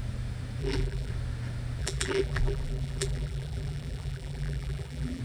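A few short, soft clicks from a computer mouse and keyboard, mostly in the first half, over a steady low hum.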